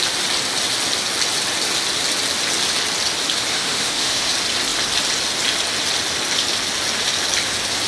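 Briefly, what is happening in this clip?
Steady rain falling on broad, glossy anthurium leaves: a continuous hiss dotted with many small drop ticks.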